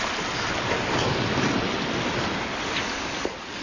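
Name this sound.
ocean waves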